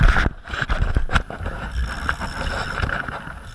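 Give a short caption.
Wind buffeting the microphone and water slapping a small boat's hull.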